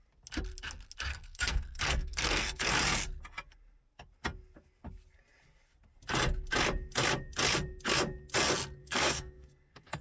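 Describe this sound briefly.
Cordless impact driver running fasteners in: two bursts of rapid hammering over a motor whine.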